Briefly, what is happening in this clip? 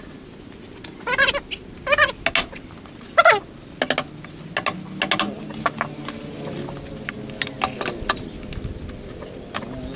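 Hammer knocking on a steel guide rail laid along a wooden slab.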